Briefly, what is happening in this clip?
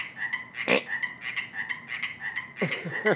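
Frogs calling from the waterfall.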